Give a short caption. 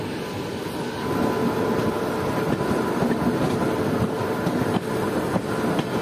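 Running noise of a passenger train heard from inside its luggage van as it pulls away from the station: a steady rumble and rattle of the van on the track, with a few faint knocks.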